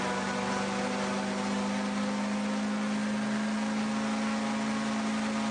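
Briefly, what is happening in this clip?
Airboat engine and propeller running loud under way.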